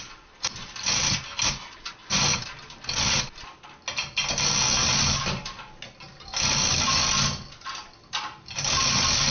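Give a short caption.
A manual chain hoist lifting an engine.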